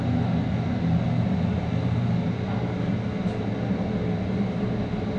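Elevator cab running: a steady low hum with no sudden changes.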